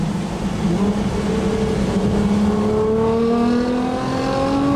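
Nissan GT-R R35 twin-turbo V6 with catless mid-pipes, heard from inside the cabin, pulling hard under acceleration. There is a downshift about a second in, then the engine note climbs steadily as the revs rise.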